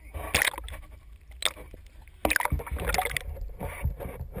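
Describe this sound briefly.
Water splashing and sloshing close against a GoPro camera's waterproof housing as it is pushed through weeds into shallow water, with sharp knocks of handling on the housing over a low rumble.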